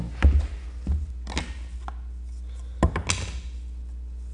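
A clear hard-plastic card holder handled by hand, giving several clicks and light knocks. The loudest come about half a second in and again about three seconds in.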